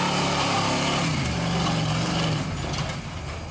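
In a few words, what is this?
engine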